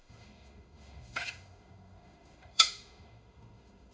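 A metal spatula clinking against a glass baking dish and a ceramic plate while food is dished out: two sharp clinks about a second and a half apart, the second louder and ringing briefly, over a low steady hum.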